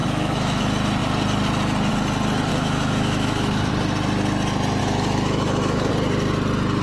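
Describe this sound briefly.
Early-1980s Snapper Series 6 self-propelled mower's small petrol engine running at a steady speed.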